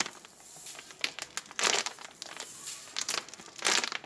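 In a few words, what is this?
plastic bottle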